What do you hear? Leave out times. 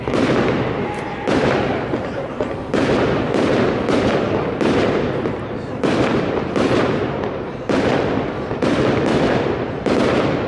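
Fireworks display.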